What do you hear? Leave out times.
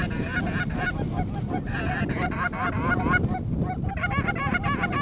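A flock of Canada geese honking overhead, many calls overlapping almost without pause.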